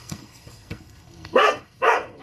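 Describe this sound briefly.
Puppies barking.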